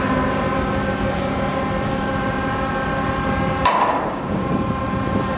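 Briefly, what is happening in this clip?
Steady machinery hum with several fixed pitches from a ferry and its loading ramp as the ramp is lowered onto the ship.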